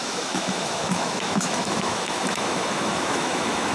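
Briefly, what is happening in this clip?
Steady outdoor background hiss by open water.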